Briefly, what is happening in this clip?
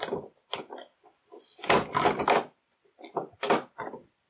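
Clear plastic blister packaging crackling and knocking as it is handled and its tape is picked off: irregular crinkles, taps and thunks.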